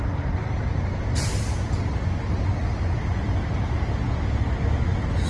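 Steady low rumble of semi trucks idling, broken about a second in by a short, sharp hiss of air from a truck's air brakes.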